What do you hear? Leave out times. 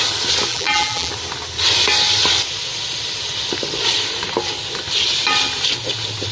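Food sizzling as it fries in oil in a cooking pot while it is stirred.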